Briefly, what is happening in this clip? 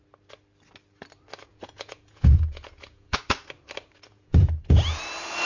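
Bosch GSB 18V-55 brushless cordless drill being triggered and knocked: clicks and several sharp knocks.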